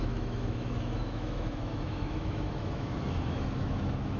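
Steady engine hum and road noise inside a moving vehicle's cabin while driving.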